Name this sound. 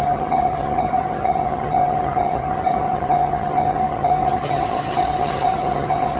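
crossing bell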